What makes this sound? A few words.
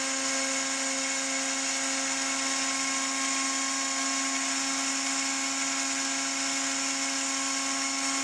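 tool post grinder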